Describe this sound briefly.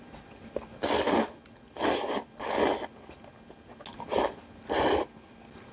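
A person slurping noodles from a bowl of gomtang beef bone soup.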